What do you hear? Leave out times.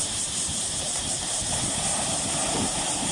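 Small ocean waves breaking and washing up a sandy beach around boulders.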